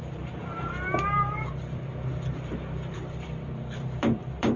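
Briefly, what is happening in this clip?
Claw hammer blows on a plywood boat hull.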